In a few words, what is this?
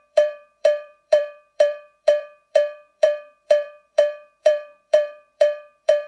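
cowbell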